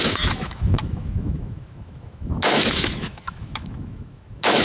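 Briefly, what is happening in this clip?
Harrington & Richardson M16A1 rifle firing 5.56 mm rounds semi-automatically.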